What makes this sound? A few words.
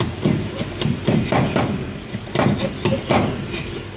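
hammering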